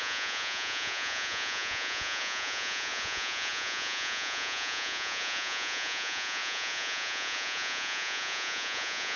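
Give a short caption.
Spray gun on a thick hose spraying wall filler (spackle) onto a wall: a loud, steady hiss with a faint low hum underneath.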